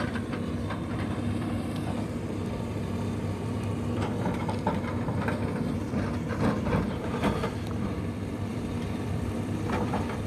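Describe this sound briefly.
CAT 320D excavator's six-cylinder diesel engine running steadily under work, with frequent irregular knocks and cracks as the bucket works through felled trees and branches.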